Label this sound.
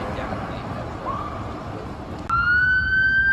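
police siren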